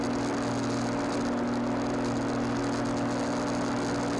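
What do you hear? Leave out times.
Lawnmower running steadily while mowing, heard up close from on the mower itself.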